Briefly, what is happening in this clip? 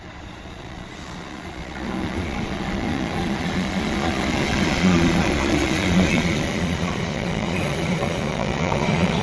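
Container freight train approaching and running through, its wagons rumbling and clattering over the rails.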